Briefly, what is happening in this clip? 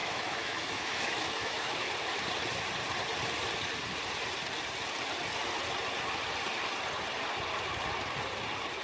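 2.5-inch gauge LBSC Ayesha live-steam locomotive and its riding trolley running along a miniature railway track: a steady running noise of small wheels on the rails.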